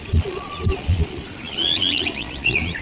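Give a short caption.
Several birds chirping and twittering.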